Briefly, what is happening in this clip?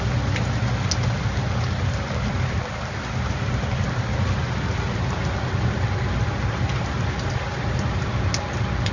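Steady rain falling on a wet street and pavement, with scattered sharp ticks of single drops over an even hiss and a low rumble underneath.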